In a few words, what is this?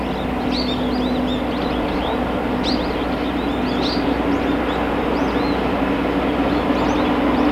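bird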